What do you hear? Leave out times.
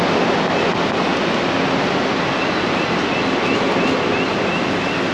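Steady rush of city street traffic and construction-site noise.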